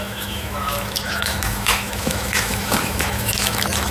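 Scattered small clicks and snaps as a fresh lotus seed pod is picked apart by hand and its seeds shelled and chewed, over a faint steady hum.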